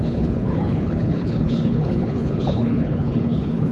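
Steady low rumble and hum of a passenger train standing at the platform.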